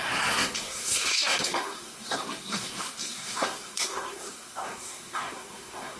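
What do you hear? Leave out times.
Utility knife with a snap-off blade cutting through a paper sheet along a straightedge on a wooden table, with the paper being handled and slid about. Several sharp clicks and knocks are scattered through it.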